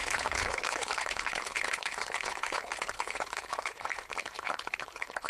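A crowd of wedding guests applauding the couple's first kiss: dense clapping, loudest at first and gradually dying away.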